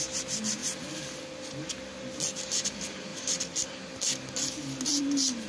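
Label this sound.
nail file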